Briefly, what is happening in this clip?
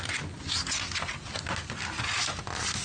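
Paper pages of a picture book being turned and handled: a string of short, dry rustles and crinkles at irregular intervals.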